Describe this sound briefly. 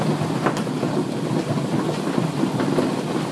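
Hail and heavy rain pelting a street.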